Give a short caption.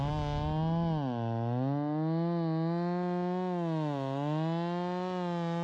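Stihl two-stroke chainsaw cutting through an oak log at full throttle. Its pitch dips and recovers again and again as the chain bites and frees.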